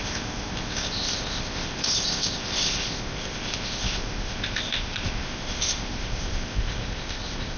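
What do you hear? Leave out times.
Insects trilling steadily at a high pitch.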